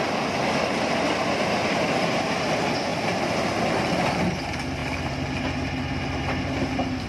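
A load of bricks clattering and sliding off a tipped tractor trailer onto the ground, over the Iseki farm tractor's engine running. About four and a half seconds in the clatter stops, leaving the engine idling steadily.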